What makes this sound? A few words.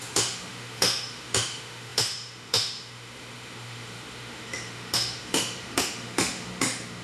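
hammer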